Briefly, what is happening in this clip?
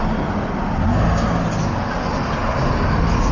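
City street traffic: engines of passing motor vehicles running, with steady road noise.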